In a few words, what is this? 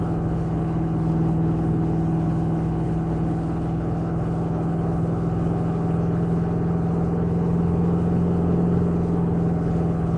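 diesel engine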